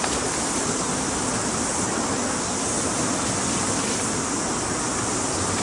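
Steady high-pitched insect chorus in dense bush, running evenly without break.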